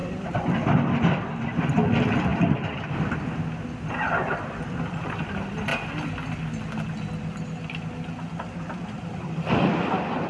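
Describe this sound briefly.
A crawler excavator's diesel engine runs steadily while it loads broken rock. Loud crashes come several times as rock drops into a steel dump truck body.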